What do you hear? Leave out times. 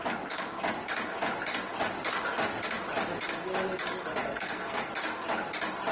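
Automatic packing-clip making machine running.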